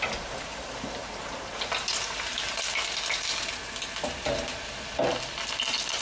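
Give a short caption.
Bitterballen deep-frying in hot oil in an electric deep fryer basket.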